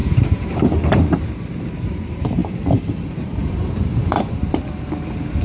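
Loose stones clacking against one another as they are set by hand into a wire-mesh gabion basket: a few sharp, separate knocks, the loudest about four seconds in, over a steady low rumble.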